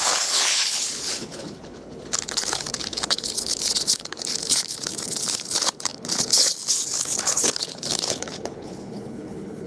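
Foil wrapper of a 2012 Bowman Draft baseball card pack crinkling and tearing open as it is handled, in bursts. It goes quieter about three-quarters of the way through.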